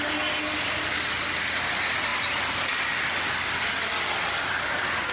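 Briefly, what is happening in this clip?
Electric RC buggies with 17.5-turn brushless motors racing on an indoor dirt track: thin, high motor whines rise and fall over a steady hiss of tyres and drivetrains.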